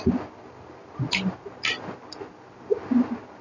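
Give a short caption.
Close-miked eating sounds of fried rice eaten by hand.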